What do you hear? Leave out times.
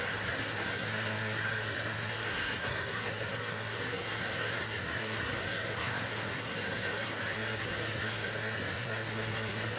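Canadian Pacific diesel-electric locomotives rolling slowly past, their engines running with a steady low drone and a steady high-pitched whine over it.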